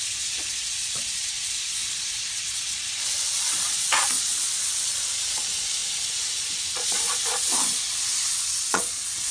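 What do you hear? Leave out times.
Butter melting and sizzling in a hot nonstick frying pan.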